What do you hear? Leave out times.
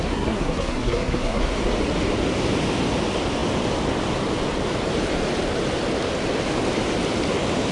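Ocean surf breaking and washing up the beach in a steady rush.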